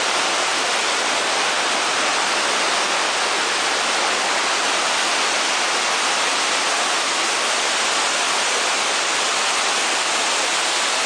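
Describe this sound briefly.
Salto San Martín waterfall at Iguazu Falls: a loud, steady, unbroken rush of falling and churning water.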